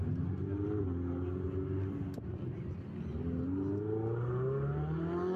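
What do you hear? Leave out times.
A sports car engine accelerating hard.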